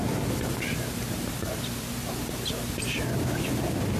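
A man's quiet whispered prayer, with a few faint taps of glass vessels being handled; the low prayer said while the wine is mixed with water in the chalice.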